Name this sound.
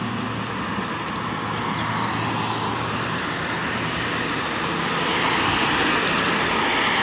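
bus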